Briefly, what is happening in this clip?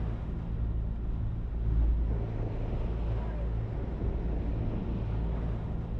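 Wind buffeting the microphone and rough seas rushing and splashing past a sailing catamaran's hulls, over a steady low drone.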